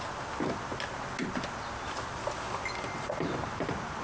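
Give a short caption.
Irregular sharp metallic clicks and clinks of a socket, extension and ratchet being handled and fitted onto a bolt, with a few louder knocks among them.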